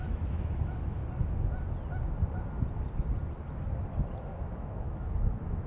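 Short bird calls repeating over a steady low rumble.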